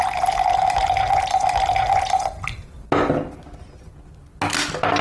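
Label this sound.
pouring liquid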